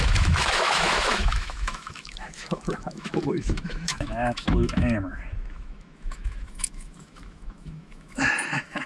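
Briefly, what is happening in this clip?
Water splashing as a hooked largemouth bass thrashes beside a bass boat and is scooped up in a landing net, with sharp knocks and rattles against the boat.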